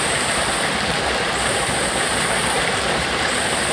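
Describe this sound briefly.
Steady rush of a mountain stream.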